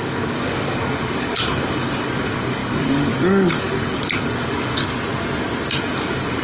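A person eating steak with a fork: a handful of short, sharp mouth clicks and wet chewing sounds, with a brief hummed "mm" of enjoyment about two and a half seconds in.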